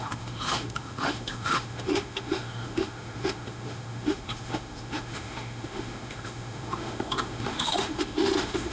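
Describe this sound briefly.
Thin, baked-crisp whole-wheat oat and nut crackers being snapped and crumbled by hand: a long run of irregular crackling snaps.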